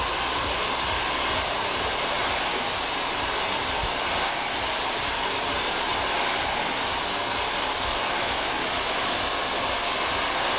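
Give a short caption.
Handheld hair dryer running steadily on a high setting with a concentrator nozzle fitted, blowing hot air through hair that is being dried over a large round brush.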